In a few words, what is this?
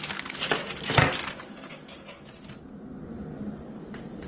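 aluminium foil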